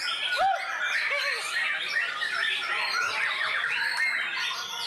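White-rumped shama singing: a dense, fast stream of overlapping whistles and trills, with people's voices mixed in.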